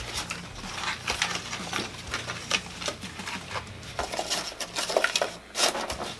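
Irregular crunching and clicking of people eating Big Macs: chewing, with cardboard burger boxes being handled and opened. There is a sharper click about five and a half seconds in.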